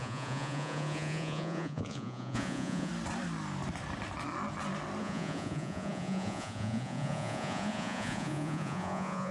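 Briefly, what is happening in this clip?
Rally cars driven flat out, engines revving up and dropping back again and again through gear changes, with tyre and gravel noise over them; several passes follow one another.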